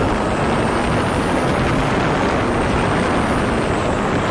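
Loud, steady wind rush buffeting the microphone on a moving motorcycle, with the motorcycle's engine running underneath.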